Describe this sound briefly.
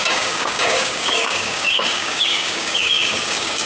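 Spyderco Street Beat knife slicing cooked chicken breast, its blade clicking and knocking against a plastic cutting board in scattered short strokes.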